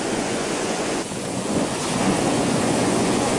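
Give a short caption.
Ocean surf washing onto a beach, a steady rush that swells and eases, with wind buffeting the microphone.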